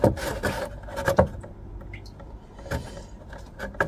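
Scattered light clicks, knocks and rubbing as a tray on a homemade opal-cutting rig is handled and shifted into place; the rotary tool is not running.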